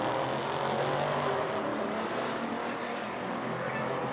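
A Dodge Charger and an Audi sedan at full throttle down a drag strip, their engines running hard and fading as the cars pull away.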